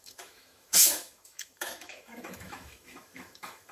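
A short, loud hiss about half a second in, lasting under half a second. Light kitchen clatter and faint low voices follow.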